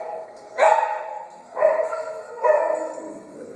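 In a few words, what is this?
dog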